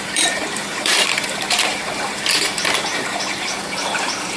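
A few light clicks and knocks of small objects being handled, the loudest about a second in.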